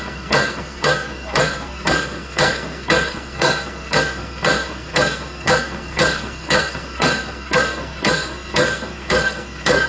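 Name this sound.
pile driver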